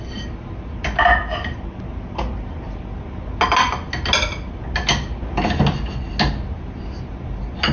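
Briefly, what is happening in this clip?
Light clicks, knocks and clinks of small hard household items being handled and set down, about a dozen at uneven spacing.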